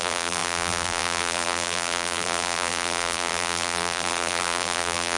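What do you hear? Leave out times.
Heavy thunderstorm downpour: rain pouring steadily, a dense even hiss.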